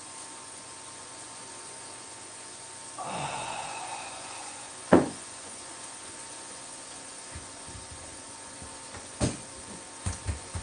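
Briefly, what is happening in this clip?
Stuffed peppers sizzling faintly in a frying pan on an induction hob.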